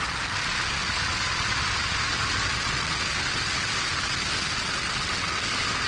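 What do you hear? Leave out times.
Honda GX270 four-stroke single-cylinder kart engine at racing speed, heard onboard over a steady rush of wind.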